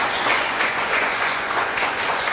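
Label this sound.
applause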